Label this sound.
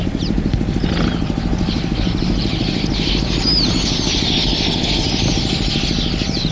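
bird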